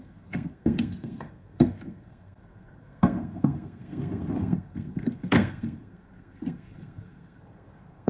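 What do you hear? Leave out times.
Wooden and plastic marble-run pieces being set into place: a series of separate knocks and clacks.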